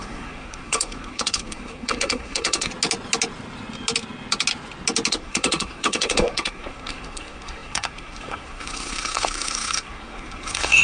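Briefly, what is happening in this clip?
Hammer blows on the joints of a teak window frame, struck in quick runs of sharp knocks.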